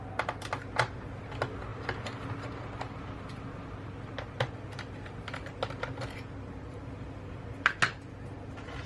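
Screwdriver ticking and clicking against the small screws of a notebook's hard-drive bracket as they are backed out: light, irregular clicks, with a sharper double click about eight seconds in and a short scrape near the end.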